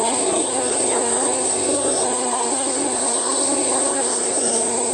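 Steady drone of a fishing trawler's engine running, with a constant high hiss over it.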